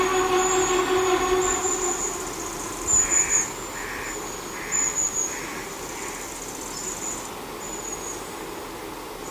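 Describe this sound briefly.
Diesel railbus running deep inside a rail tunnel, its drive heard as a steady pitched drone with many overtones, echoing out of the tunnel mouth.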